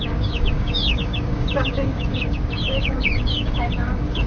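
A group of young chickens peeping: rapid, overlapping short high chirps.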